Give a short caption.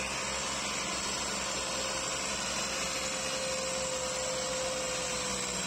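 Massey Ferguson 260 tractor's three-cylinder diesel engine running hard under load while pulling a heavily loaded trailer, blowing black smoke.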